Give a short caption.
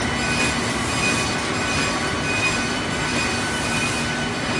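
Print-finishing machinery running in a paper-feeding line: a steady mechanical clatter with a constant high whine and a lower hum throughout.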